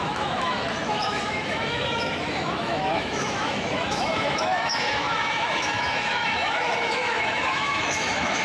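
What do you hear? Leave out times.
A basketball bouncing on a hardwood gym floor during play, with chatter from the crowd in the stands, in a large echoing gymnasium.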